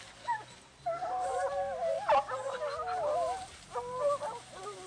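A pack of hounds baying at a cornered leopard: several dogs bawl over one another in long, wavering howls, with one sharp, loud bark about halfway. Sustained baying like this is the sign that the hounds have the cat at bay.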